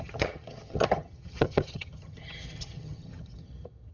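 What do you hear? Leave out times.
Handling noise at close range.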